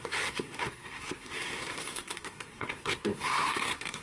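Patterned designer paper being handled and moved over a craft mat: faint rustling and sliding of the sheet, with a few light ticks near the middle.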